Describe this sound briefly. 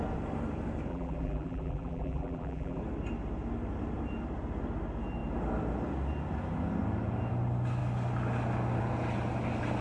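Engine of a cherry picker (MEWP) running steadily.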